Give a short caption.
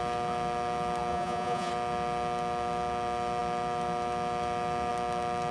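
Hobart TIG welder's arc burning steadily on steel tubing, a constant electrical hum with many even overtones that does not change.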